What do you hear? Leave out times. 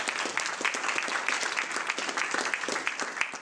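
Audience applauding.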